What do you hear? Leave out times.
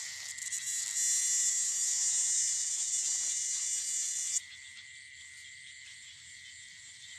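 Night chorus of frogs and insects in a rice field, with a steady high-pitched insect chirring.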